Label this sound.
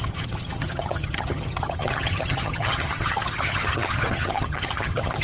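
firewood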